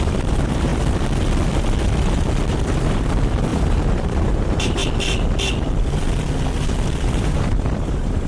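Motorcycle riding along a road, with its engine running and a steady low rush of wind on the microphone. About four and a half seconds in there are four quick, high-pitched beeps.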